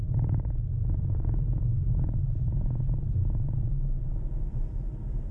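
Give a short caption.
Inside the cabin of a 2021 Dacia Duster 4x4 with its 1.5-litre Blue dCi 115 diesel, driving on a dirt track: a steady low rumble of engine and all-terrain tyres on gravel.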